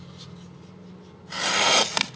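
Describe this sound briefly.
A white plastic scraper scraping thick, packed freezer frost.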